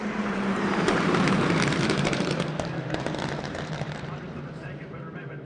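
Several TCR touring cars passing at racing speed, their engines swelling to a loud peak about a second in and then fading away, with a run of sharp exhaust cracks and pops as they go by.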